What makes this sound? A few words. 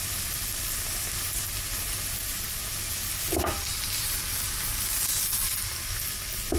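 frying pan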